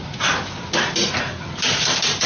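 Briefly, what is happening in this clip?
Two spells of rapid clicking and scuffing on a concrete floor as a tethered dog moves about and a person walks close by.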